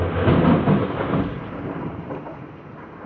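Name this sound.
thunder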